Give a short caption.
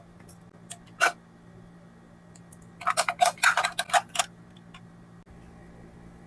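Plastic lip gloss and liquid lipstick tubes clicking and tapping against each other and against a clear acrylic organizer as they are picked up and set in, in scattered clicks and short clusters.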